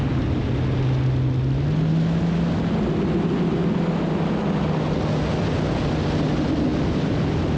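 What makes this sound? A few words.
RC airplane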